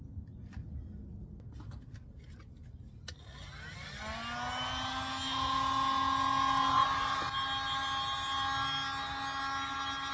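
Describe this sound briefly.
A grease-filled plastic bag wrapped over the steering rack boot crinkling and crackling as a gloved hand squeezes and works it, over a low background rumble.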